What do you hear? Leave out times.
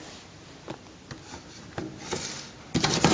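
A homemade ninja star clattering and ringing inside a cardboard box as the box is handled.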